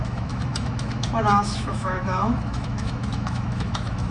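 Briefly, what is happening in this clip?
A deck of tarot cards being shuffled and handled, giving a run of quick light clicks and snaps over a steady low hum.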